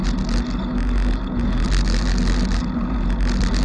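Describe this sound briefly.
Bicycle riding noise: a steady, loud low rumble with frequent small clicks and rattles from the bike as it rolls along.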